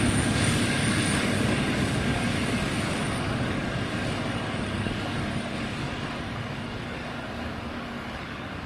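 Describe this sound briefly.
V/Line VLocity diesel railcar set pulling away, its engine hum and wheel noise fading steadily into the distance.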